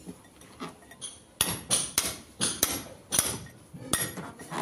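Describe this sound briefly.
Hand hammer striking a steel chisel against a brick wall, cutting a groove for electrical wiring.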